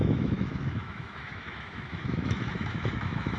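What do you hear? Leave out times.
Wind buffeting a phone microphone outdoors.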